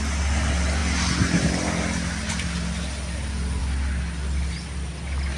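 A motor vehicle's engine running steadily, a low even hum, with a steady hiss of wind and road noise over it.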